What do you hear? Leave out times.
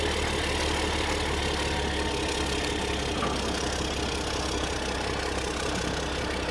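Caterpillar 3406 six-cylinder turbo diesel engine of a 1988 Oshkosh T2206 truck idling steadily.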